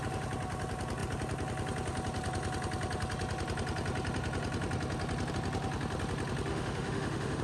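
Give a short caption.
Kubota ZT140 two-wheel walking tractor's single-cylinder diesel engine running steadily under load as the tractor drives through mud, a fast, even chugging.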